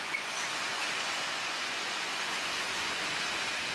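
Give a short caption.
A train running past on the track.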